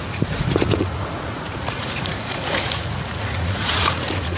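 Dry fallen leaves rustling and crackling in a few short crunches as a person shifts on the forest floor, over a faint steady low hum.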